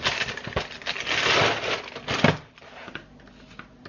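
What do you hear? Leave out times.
Dry cereal pieces rattling into a plastic tub.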